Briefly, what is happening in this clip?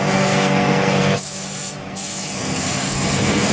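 Compressed-air paint spray gun with a cup hissing steadily as it sprays paint onto metal lamp parts.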